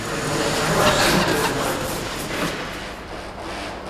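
Car front wheel being steered on an MOT turn plate as the steering is turned toward full lock. It makes a faint, even scraping and rolling noise that swells about a second in and then fades.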